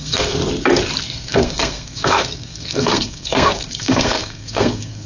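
A wooden spoon stirring Brussels sprouts through a cream sauce in a nonstick skillet: a wet scrape and slosh about twice a second over a faint sizzle of the simmering pan.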